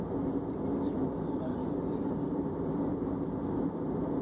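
Airbus A320 cabin noise in flight, heard from inside the cabin: a steady, even rush of engine and airflow noise with a constant low hum.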